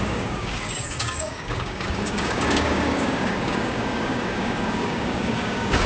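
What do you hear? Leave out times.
A natural-gas Peterbilt garbage truck stands with its engine running while its hydraulics work in repeated cycles.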